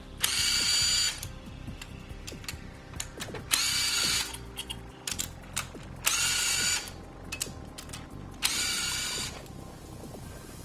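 Power driver on a long socket extension spinning out the loosened cylinder head bolts of a Toyota 7AFE engine: four short runs of a steady motor whine, each under a second, with metallic clicks and rattles between them as the tool is moved from bolt to bolt.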